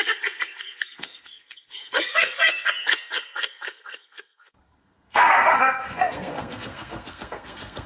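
Small dog giving rapid high-pitched yips, several a second, in two runs with a short pause between. After a brief gap, a louder, rougher noisy sound from a husky starts near the end and fades.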